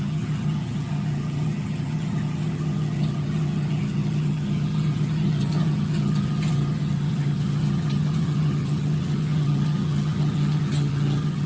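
Engine running steadily at constant speed, an even low hum, with a few faint ticks in the middle.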